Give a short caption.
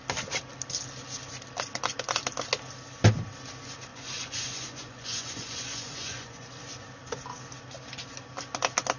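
Paper tissue rubbing and wiping across a graphics card's circuit board.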